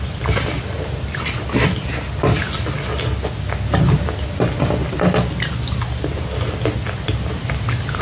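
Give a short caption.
A person crunching and chewing pieces of baked clay (smoky clay and broken clay pot). Irregular sharp crunches between quieter chewing.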